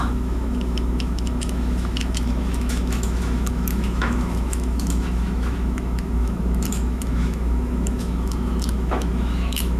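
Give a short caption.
Small sharp clicks and taps of a smartphone's camera module and motherboard being handled and pressed together, over a steady low hum.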